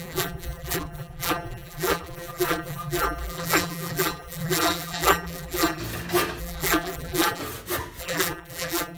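Dexter 500 mm handsaw with 8 teeth per inch and triple-ground teeth cutting through a pitanga (Surinam cherry) branch, in quick, even back-and-forth strokes of about two to three a second.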